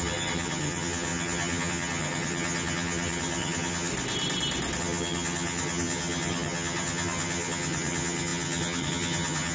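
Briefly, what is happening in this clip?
Short-killer bench power supply firing its trigger pulses at 60 V into a shorted LCD panel line.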